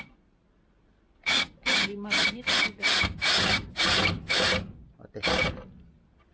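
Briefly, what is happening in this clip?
Worx WU175 cordless drill driver driving screws into wooden boards in trigger bursts.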